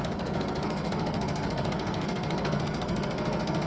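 Domestic sewing machine running steadily at a fast, even stitching rhythm during free-motion thread painting.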